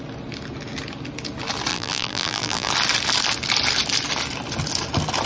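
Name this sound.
plastic wrapper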